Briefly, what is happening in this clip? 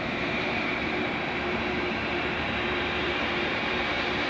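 Boeing 787-8 Dreamliner's twin GE GEnx-1B turbofan engines running at taxi power as the airliner taxis closer: a steady jet hum and whine.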